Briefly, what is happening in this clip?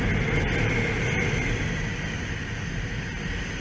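Motorcycle being ridden at speed, with engine and wind noise.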